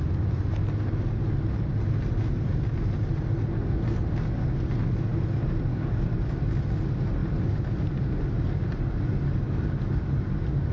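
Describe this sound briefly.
VW Vento driving at a steady cruising speed on studded winter tyres: a steady low engine and road drone with the hiss of tyre noise, and a few faint ticks from the rough road surface.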